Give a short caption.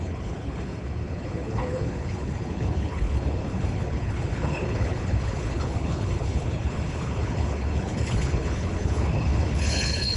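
Freight train cars rolling past with a steady low rumble of wheels on rail.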